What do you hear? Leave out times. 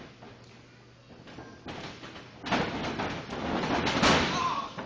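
Wrestlers' bodies slamming onto a wrestling ring mat over crowd shouting.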